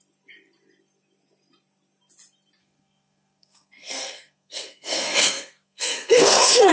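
A person sneezing: a few short, sharp breaths build up over about two seconds, then one loud sneeze with a falling voice near the end.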